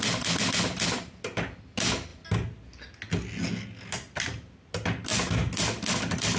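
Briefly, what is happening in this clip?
Keys of a Litton Royal 203 portable manual typewriter striking in quick, uneven bursts of typing with short pauses.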